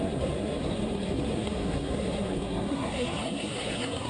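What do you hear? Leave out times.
Sodi rental kart's engine running hard under load, heard from the seat, its pitch rising and falling as the driver accelerates and lifts through the corners.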